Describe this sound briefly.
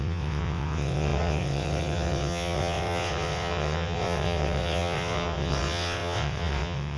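A 450cc four-stroke off-road engine revving up and down over and over while climbing a steep dirt hill.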